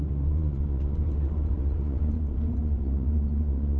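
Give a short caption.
Steady, loud low rumble of an airliner's cabin on the move, with faint light rattles over it.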